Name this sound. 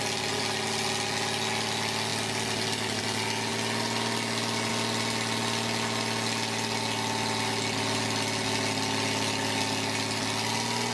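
car engine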